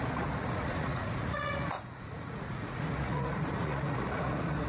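Road traffic noise with a short horn toot about one and a half seconds in, followed by a sharp click.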